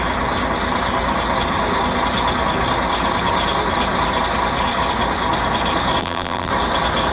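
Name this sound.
vehicle engine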